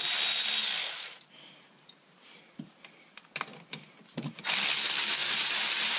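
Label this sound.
cordless ratchet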